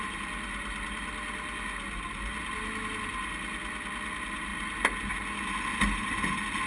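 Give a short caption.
Sand rail's engine running while parked.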